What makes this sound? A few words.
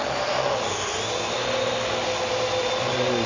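quadcopter drone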